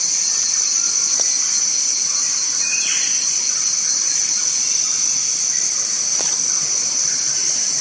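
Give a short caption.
A steady, high-pitched insect chorus drones without a break.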